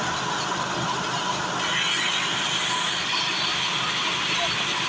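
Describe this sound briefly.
Small petrol engine on a portable rotary well-drilling rig running steadily, driving the drill pipe down through mud.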